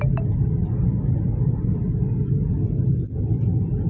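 A car running, a steady low rumble of engine and road noise. Two short, high rising chirps about a quarter second apart near the start.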